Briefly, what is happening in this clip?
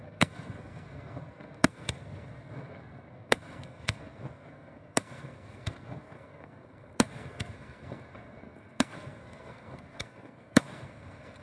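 Aerial fireworks shells bursting one after another in a display.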